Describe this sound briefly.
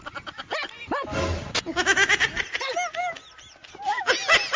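Small dog yipping and barking in quick runs of short, sharp calls.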